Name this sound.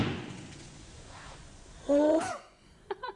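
bag bursting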